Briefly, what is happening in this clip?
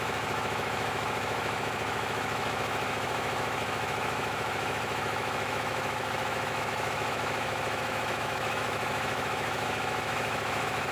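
Dongfeng 24 HP single-cylinder diesel engine running steadily, belt-driving a rice mill machine.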